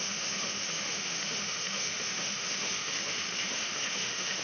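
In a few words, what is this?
winding machine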